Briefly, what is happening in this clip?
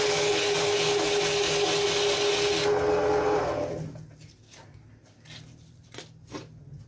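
Small benchtop metal lathe running.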